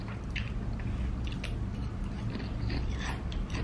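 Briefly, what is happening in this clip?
Close-miked chewing of a mouthful of cheeseburger, with many irregular short mouth clicks over a steady low hum.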